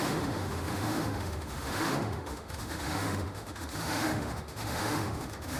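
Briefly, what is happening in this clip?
Supercharged V8 with a roots-type blower on top, running loud and rough.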